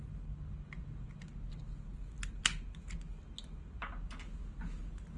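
Scattered small plastic clicks and handling noises as a replacement lathe switch mechanism is pressed and fitted into its plastic switch plate, with one sharper click about two seconds in.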